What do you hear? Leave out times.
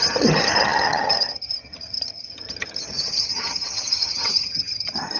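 Crickets chirping in a steady high drone. Over it come two longer bursts of rustling and scraping close to the microphone as an arm and a fishing rod's spinning reel are handled.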